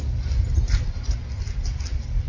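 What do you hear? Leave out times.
Low, unsteady rumble of wind on the microphone outdoors, with scattered light clicks and taps of small parts being handled during the wiring work.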